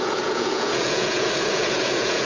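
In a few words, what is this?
vehicle engine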